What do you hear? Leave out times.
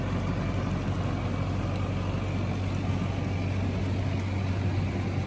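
John Deere tractor running steadily while pulling a one-row corn picker through standing corn, with the picker's mechanism clattering.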